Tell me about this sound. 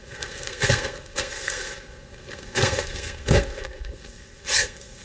Tent packing
The sound of packing up bags and stuff into a tent, then closing it.
Zip, Tent, Camping